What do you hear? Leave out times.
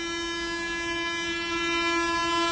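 Horn of an Indian Railways WAP-7 electric locomotive, held in one long blast as the express approaches at speed and growing louder.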